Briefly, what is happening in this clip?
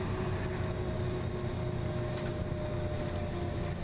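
Inside a Scania OmniCity articulated bus on the move.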